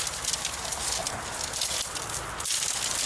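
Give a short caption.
Dry dead brush stems crackling and rustling as they are handled and pulled through, with many small sharp snaps and clicks throughout.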